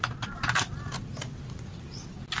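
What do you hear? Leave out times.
Small steel bolts and nuts clinking and tapping against a bench grinder's housing and a wooden workbench as they are handled and fitted.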